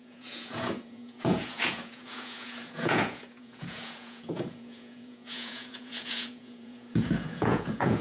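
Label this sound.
nail gun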